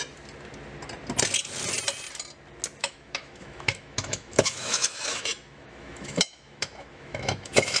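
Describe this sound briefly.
Metallic clicking of hand tools working T45 Torx bolts on a car's underbody tunnel brace.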